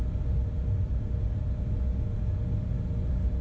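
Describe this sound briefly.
Steady cabin noise inside an Embraer 175 regional jet: a low rumble from its GE CF34-8E turbofans and the airflow, with two steady humming tones over it.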